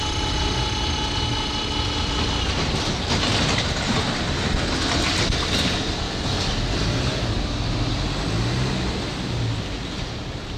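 E235 series electric train running slowly over the points into a station, with a steady whine that stops about two seconds in. Its wheels clack sharply over the rail joints and points a few seconds later, and the running noise then fades as it draws away.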